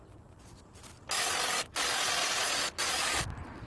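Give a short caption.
Snapper 48V cordless hedge trimmer cutting a shrub, heard as a rushing, hiss-like rasp from the sped-up time-lapse soundtrack. It starts and stops abruptly in about four bursts, with near-silent gaps between them.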